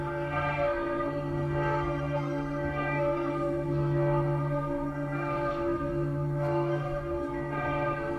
Limburg an der Lahn, Deutschland - various church bells, walking
walk through the narrow streets around the Limburger Dom, 6pm churchbells from the cathedral and others
(Sony PCM D50, DPA4060)